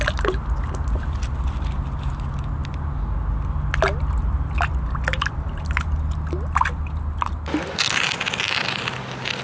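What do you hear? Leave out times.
Hand in shallow river water making small drips and plops over a steady low rumble.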